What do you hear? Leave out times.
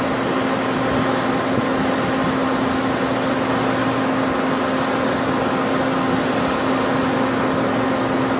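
Jet engine noise from a Ryanair Boeing 737 at takeoff thrust as it rolls and climbs away. It is an even rushing noise over a constant low hum, with a few short clicks.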